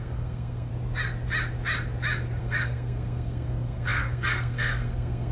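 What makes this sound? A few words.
crow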